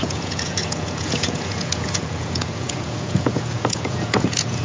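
A smallmouth bass being drawn to a landing net at a kayak's side: faint water sounds with a few small, sharp splashes and clicks, most of them between about three and a half and four and a half seconds in.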